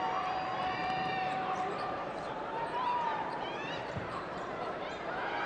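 Arena crowd chatter during basketball play, with sneakers squeaking on the hardwood court several times and a basketball bouncing.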